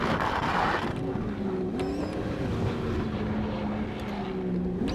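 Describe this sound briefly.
Chevy 3500HD pickup engine revving up and down as the truck works a V-plow back and forth through driveway snow, with two louder rushes of snow being pushed by the blade.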